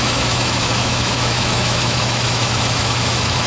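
Steady machine hum, a constant low drone under an even hiss, running without change.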